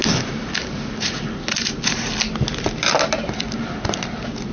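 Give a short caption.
Scissors snipping open the top of a foil Pokémon trading-card booster pack, and the crinkly wrapper being handled and pulled apart.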